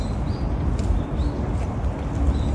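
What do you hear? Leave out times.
Low, gusting rumble of wind on the microphone.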